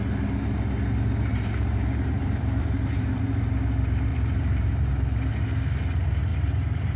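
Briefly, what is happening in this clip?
BNSF diesel-electric locomotive of a coal train passing close.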